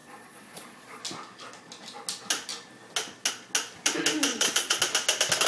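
Plastic push-walker toy clicking as it rolls across a hardwood floor. The clicks come faster until they merge into a quick, even rattle as it gets going. There is a short whine-like cry about two-thirds of the way through.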